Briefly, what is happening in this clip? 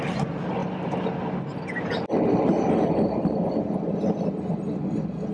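Road and engine noise inside a moving car's cabin.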